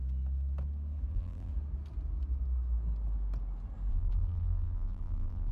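A car's engine and road noise heard from inside the cabin as it drives: a steady low rumble that eases briefly and then swells again about four seconds in, with a few light clicks.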